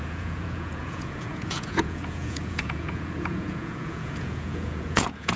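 Claas Jaguar 970 forage harvester chopping maize, heard as a steady low drone. A few sharp knocks cut through it, once about one and a half seconds in and twice in quick succession near the end.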